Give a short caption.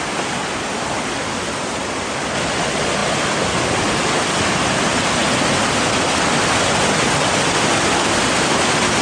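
Steady rush of falling water from a waterfall or mountain stream.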